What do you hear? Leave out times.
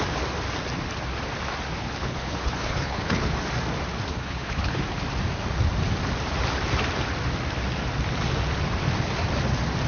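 Steady wind rumbling on the microphone over the even wash of the sea.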